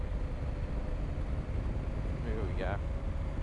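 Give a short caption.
Adventure motorcycle riding along an open road: steady engine and road noise with heavy wind rush.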